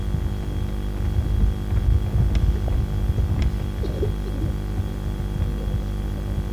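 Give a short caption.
Steady electrical mains hum from a sound system.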